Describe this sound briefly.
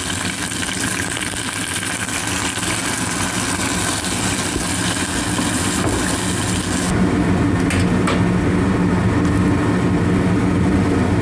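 Stovetop steamer running: a steady hiss of steam and boiling water over a low hum.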